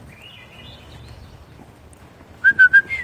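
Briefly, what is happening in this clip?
A thrush singing.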